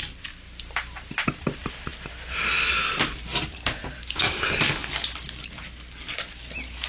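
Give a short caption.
A woman breathing sharply in and out through her mouth against the burn of a freshly eaten habanero pepper, with a couple of longer hissing breaths. Small clicks and mouth sounds come in between.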